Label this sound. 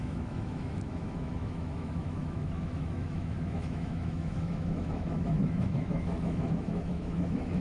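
vehicle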